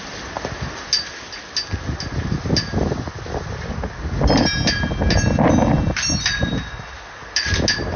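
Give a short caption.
Gusts of wind buffeting the microphone, with light metallic clinks and chime-like rings scattered through.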